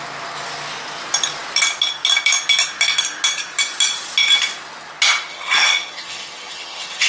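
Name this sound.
ceramic clinking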